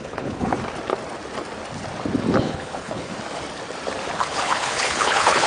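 A vehicle rolling over loose river stones with scattered crunches and knocks, then driving into a shallow stream ford: the rush and splash of water around the tyres swells louder over the last second or two.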